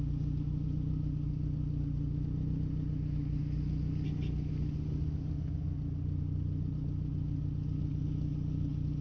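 Chevy S10 pickup's engine idling steadily, heard from inside the cab.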